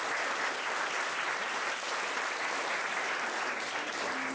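Wedding guests applauding at the end of a speech: dense, steady clapping throughout, with a few faint voices mixed in.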